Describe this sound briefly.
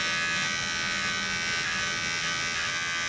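Electric hair clippers running with a steady buzz as they cut hair up the back of the neck, the level dipping a little now and then as they move.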